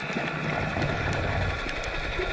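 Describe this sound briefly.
Underwater sound picked up by a camera on a coral reef.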